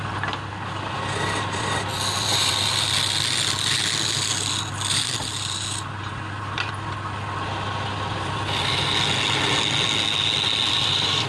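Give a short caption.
Wood lathe running with a steady hum while a hand-held turning chisel scrapes and cuts the spinning wooden piece.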